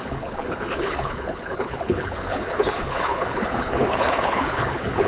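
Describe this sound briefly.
Water trickling and dribbling, with scattered small clicks and splashes.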